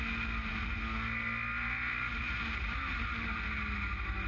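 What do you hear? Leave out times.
Racing car engine heard from an onboard camera while lapping a circuit: the revs climb repeatedly and drop away, with steady wind rush over the car throughout.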